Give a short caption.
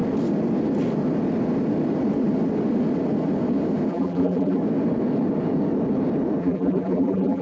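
Homemade propane burner firing into a small fire-brick furnace: a loud, steady roar of the propane flame.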